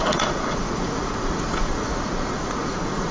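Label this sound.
click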